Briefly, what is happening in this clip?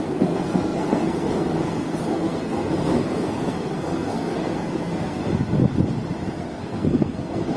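Covered steel-coil wagons of a freight train rolling past, the wheels clattering rhythmically over the rail joints.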